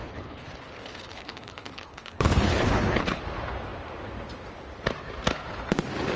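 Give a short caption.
Fireworks display: aerial shells bursting with heavy booms.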